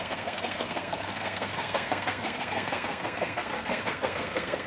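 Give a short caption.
A small engine running steadily with a fast, even clatter, growing gradually louder.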